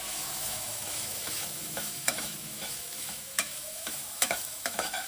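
Sliced onions and spice powders sizzling steadily as they fry in oil in a nonstick kadai. They are stirred with a perforated steel skimmer, which gives several sharp clinks and scrapes against the pan, most of them in the second half.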